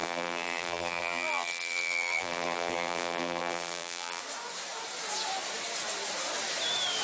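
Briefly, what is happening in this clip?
Festival rockets fired in large numbers along a street, a continuous rushing hiss and crackle with several whistles gliding down in pitch, over the voices of a crowd.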